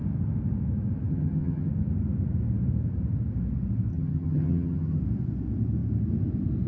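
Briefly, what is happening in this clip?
A group of motorcycle engines idling and pulling away one after another, a steady low rumble that slowly builds.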